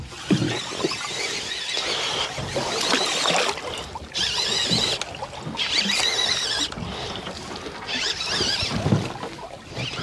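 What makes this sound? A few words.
fishing reel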